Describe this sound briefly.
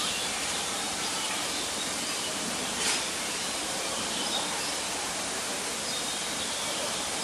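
Steady rush of running water, even and unbroken, with a few faint clicks.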